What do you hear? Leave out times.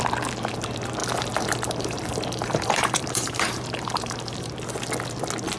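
A spoon stirring thick peanut-sauce stew with chunks of eggplant in a stainless steel pot: a wet sloshing.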